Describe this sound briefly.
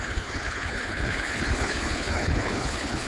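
Sea waves breaking and washing up a shingle beach in a steady surf, with wind buffeting the microphone in gusty low rumbles.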